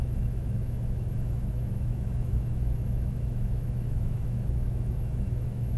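A steady low hum with a faint rumble, even throughout and with nothing sharper rising above it.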